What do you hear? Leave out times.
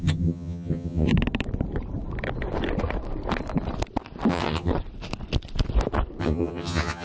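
Irregular knocks, taps and rubbing noises over a low rumble.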